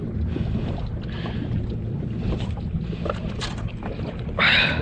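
Steady low rumble of a small fishing boat on calm sea, with wind on the microphone. A short splash-like hiss comes about four and a half seconds in, while a long-handled landing net is worked over the side.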